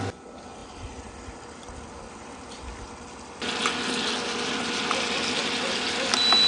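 Seasoned meat and vegetables sizzling in a frying pan on an induction cooktop. The sizzle starts loud about three and a half seconds in after a quieter stretch. A few light taps and a short high beep come near the end.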